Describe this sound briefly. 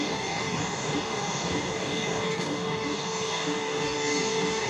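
Airbus A321neo's Pratt & Whitney PW1100G geared turbofans at low taxi power: a steady engine whine with a few held tones over a rumble.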